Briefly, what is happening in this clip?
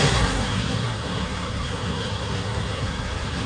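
Porsche 996 Carrera 4S's 3.6-litre flat-six running through a DesignTek Valvetronic sports exhaust.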